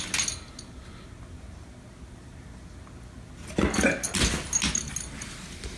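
A dog's collar tags jingling as the dog moves, in two short spells: at the start and again about three and a half seconds in, with quiet between.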